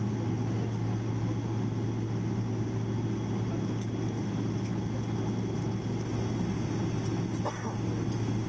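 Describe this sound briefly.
Steady cabin drone inside a Boeing 777-300ER taxiing slowly with its GE90 engines at idle, dominated by a strong low hum.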